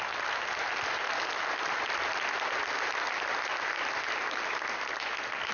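Audience applauding: many hands clapping together, rising quickly at the start and then holding steady.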